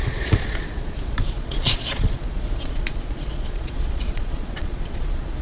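Light, scattered plastic clicks and handling noise from hands working a plastic action figure and fitting a soft rubber hose to its backpack tank, with a small cluster of clicks about one and a half seconds in.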